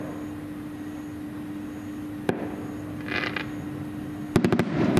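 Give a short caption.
Aerial fireworks going off.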